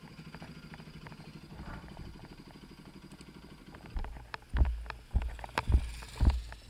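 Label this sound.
motorcycle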